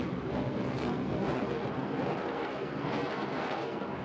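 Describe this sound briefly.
Jet noise from a flying F-22 Raptor's twin Pratt & Whitney F119 turbofan engines: a loud, steady rush with irregular crackles throughout.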